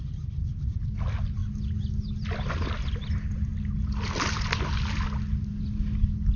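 A hooked bass splashing at the water's surface beside the boat as it is reeled in, in several separate bursts a second or two apart, over a steady low hum.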